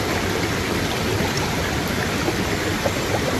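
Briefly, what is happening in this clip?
Shallow rocky stream running over rock slabs and between boulders in small riffles: a steady, even rush of water.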